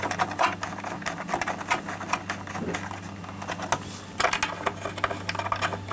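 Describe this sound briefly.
Irregular light clicks and taps of hands and a hand tool on the mower's plastic battery housing as its fixings are screwed back in, over a faint steady low hum.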